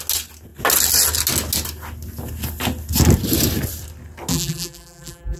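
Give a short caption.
Handling noise from a steel tape measure held against PVC drain pipe while the phone is moved about.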